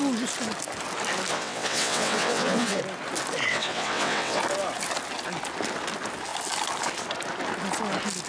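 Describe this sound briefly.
Soldiers crawling under barbed wire over stony ground: continuous scraping and scuffing of gravel and uniform fabric, with men's voices calling out now and then.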